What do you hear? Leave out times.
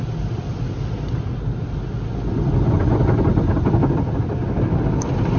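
Automatic car wash machinery heard from inside the car.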